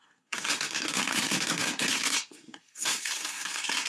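A deck of tarot cards being riffle-shuffled by hand: two runs of rapid card flicks, the first starting about half a second in and the second after a brief pause.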